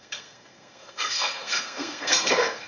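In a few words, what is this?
metal object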